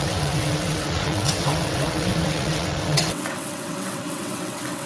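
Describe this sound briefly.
Onion-tomato masala sizzling as it fries in a steel kadai on medium flame, stirred and scraped with a metal spatula that clicks against the pan now and then.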